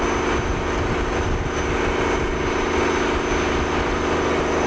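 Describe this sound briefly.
Fishing boat's inboard engine running steadily under way, a loud drone over rushing wind and water noise.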